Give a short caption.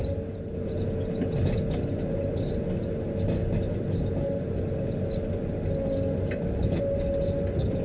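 Tigercat knuckleboom log loader running steadily under load as it swings and works its grapple, with a constant whine over a low rumble. A few sharp knocks come now and then as logs are handled.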